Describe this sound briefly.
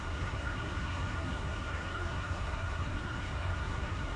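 Diesel engine of a 2011 Mack GU713 quad-axle dump truck running steadily with the dump body raised.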